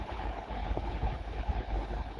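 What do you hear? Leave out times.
Steady underwater rumble and hiss of pond water heard through a submerged camera, with a constant low hum running through it and a few faint ticks.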